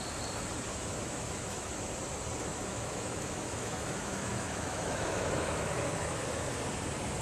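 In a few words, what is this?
ambient noise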